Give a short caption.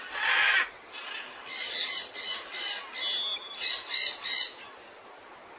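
Birds calling.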